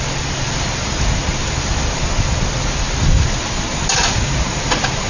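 Metal tools or parts clinking in an engine bay: two sharp clinks about a second apart near the end, over a steady low hum.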